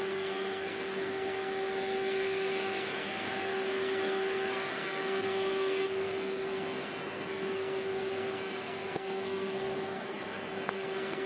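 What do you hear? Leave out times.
PESA Elf electric multiple units in an underground station: a steady electric hum with a slowly pulsing tone and overtones.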